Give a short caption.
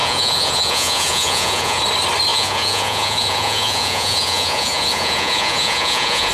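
Heavy earthmoving machinery working stone.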